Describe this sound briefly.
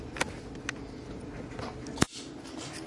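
Steady hum of a clothes dryer running.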